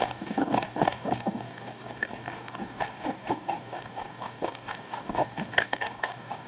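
Pet rabbit chewing kale leaves from a bowl: quick, irregular crisp crunches several times a second, a little louder near the end.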